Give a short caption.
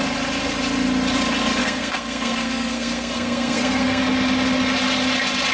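Vermeer wood chipper running under load, its engine holding a steady note while it chews through branches and blasts chips out of the discharge chute in an uneven grinding rush.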